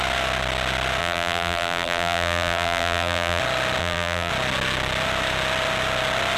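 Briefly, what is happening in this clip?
RC model helicopter's motor and rotor running steadily, heard very loud and close from a camera mounted on the helicopter: a constant high whine that wavers slightly in pitch, over a rushing noise.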